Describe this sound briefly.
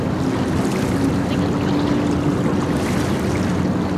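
Steady rushing noise like moving water and wind.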